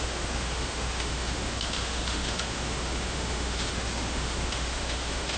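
Computer keyboard typing: irregular keystroke clicks as a short title is typed, over a steady low hum.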